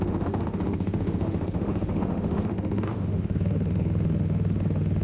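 Motorcycle engine running at a steady cruising speed, heard from on board while riding.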